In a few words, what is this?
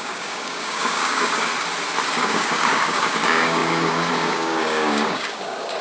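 vacuum cleaner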